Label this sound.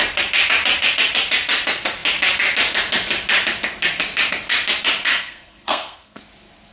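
head massage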